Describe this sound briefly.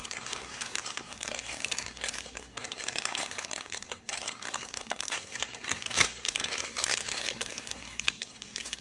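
Thin plastic wrapping crinkling as it is peeled off a large hollow plastic toy egg.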